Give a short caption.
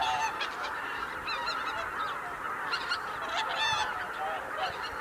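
A large flock of greater white-fronted geese calling in flight: a dense, continuous chorus of many overlapping honks.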